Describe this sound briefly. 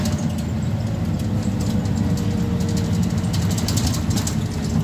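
Scania N94UB single-deck bus driving, heard from inside the saloon: the five-cylinder diesel engine and drivetrain make a steady low drone, with a whine that rises and falls as the bus speeds up and slows, and occasional rattles.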